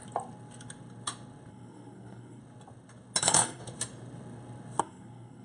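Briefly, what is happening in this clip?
Kitchen utensils and dishes knocking and clinking at scattered moments.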